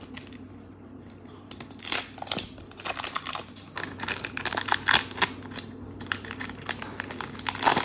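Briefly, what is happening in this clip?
A 1992-93 Stadium Club basketball card pack's wrapper being torn open and crinkled by hand.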